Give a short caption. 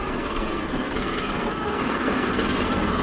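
Three-cylinder A1 Pacific steam locomotive 60163 Tornado running through, its exhaust and rolling noise growing steadily louder as it approaches and passes.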